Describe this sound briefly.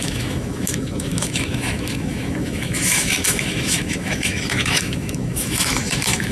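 Pages of a chunky handmade junk journal, built on paper tags, being turned by hand: papery rustling and crinkling in three short spells, with a few sharp clicks of card against card.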